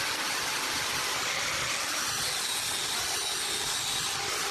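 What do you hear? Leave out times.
Electric angle grinder grinding and sanding the wooden foot of a vase: a steady, noisy hiss of abrasive against wood.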